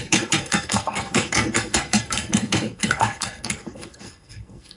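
Two eggs being beaten by hand in a small ceramic bowl: the utensil clicks against the bowl rapidly and evenly, about seven strokes a second. It slows and stops about three and a half seconds in, leaving a few faint taps.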